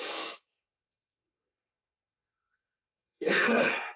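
A man's short, heavy breath out, then near the end a louder cough, as he catches his breath after a set of explosive squats.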